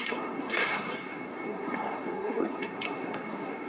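Crisp fried bhatura bread being torn apart by hand, giving two sharp crackles near the start and just under a second in, then a few fainter crackles and soft handling noises.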